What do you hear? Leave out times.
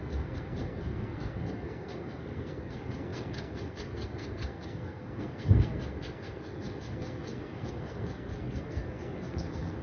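Bristle brush scrubbing and dabbing across a carved gilded wooden frame: a quick run of faint, scratchy strokes.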